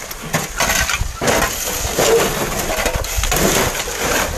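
Gritty crunching and scraping of a heavy stone block on sand and against a wheelbarrow as it is levered in, with irregular knocks.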